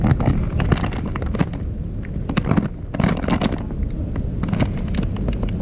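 Plastic bag crinkling in quick, irregular crackles as its neck is gathered and tied shut with string, over a steady low rumble.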